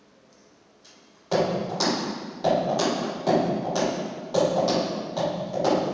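Bayan and accordion orchestra comes back in after a quiet pause with a series of loud, sharply accented hits, about two a second.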